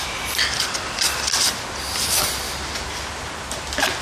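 Basketball trading cards being handled and slid against each other in a stack: a few faint, short snaps and rustles, the sharpest about one and a half seconds in.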